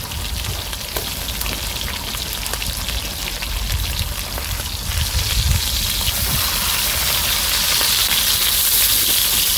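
Pork belly and neck slices sizzling on a cast-iron cauldron-lid grill as they are turned with chopsticks. The sizzle grows stronger from about halfway through.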